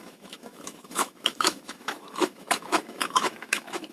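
Close-miked eating sounds: chewing and mouth clicks over a mouthful of fried rice eaten by hand, coming as quick, irregular small crackles.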